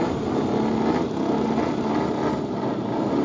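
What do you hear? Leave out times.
Engines of two radio-controlled aerobatic model planes running in flight, revving up and down in pitch as the throttle changes through the manoeuvres.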